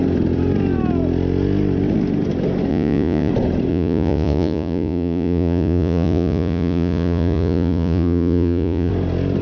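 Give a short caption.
Motorcycle engine running while the bike is ridden, its pitch rising and falling with the throttle.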